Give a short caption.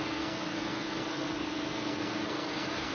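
Boeing 777's twin jet engines at takeoff thrust as the airliner lifts off and climbs away: a steady, even rush of jet noise with a constant low hum running under it.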